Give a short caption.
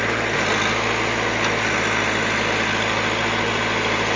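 JCB backhoe loader's diesel engine running steadily while the backhoe digs.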